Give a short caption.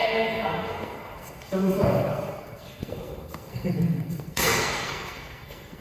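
Badminton play in a sports hall: several sharp racket hits on the shuttlecock.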